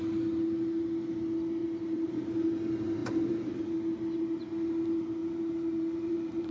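A steady mechanical hum holding one pitch over a rough noisy bed, with a single sharp click about three seconds in; it cuts off suddenly near the end.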